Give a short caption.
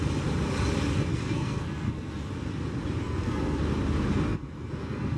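Union Pacific diesel freight locomotive passing close beneath.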